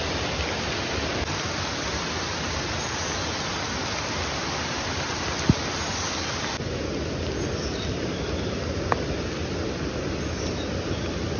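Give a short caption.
Steady, even rushing hiss of outdoor ambience, with a few brief sharp snaps as wild termite mushrooms are picked by hand.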